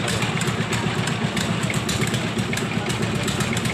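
An engine idling steadily, a low pulsing rumble, with scattered faint clicks over it.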